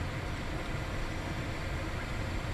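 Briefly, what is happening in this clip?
Cessna Citation Bravo's twin Pratt & Whitney PW530A turbofan engines running steadily at taxi power, heard inside the cockpit as a loud, even rushing drone with faint steady whine tones in it.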